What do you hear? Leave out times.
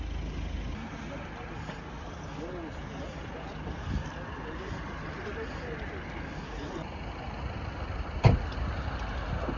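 Road-side ambience at a crash scene: a steady low rumble of idling vehicle engines with people's voices in the background.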